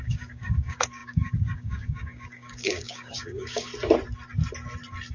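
Handling noise from a camera tripod being adjusted by hand: irregular knocks and bumps, a sharp click about a second in, and rustling around three to four seconds in.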